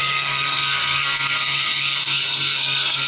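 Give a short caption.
A home-made metal spinning top running on a glass mirror.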